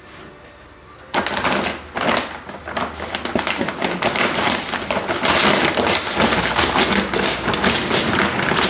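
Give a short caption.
A cat digging in an open plastic sack of cat litter.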